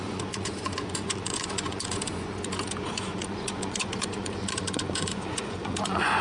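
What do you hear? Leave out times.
Scattered plastic clicks and rattles as a wiring connector is worked onto the back of a car door's armrest window-switch panel.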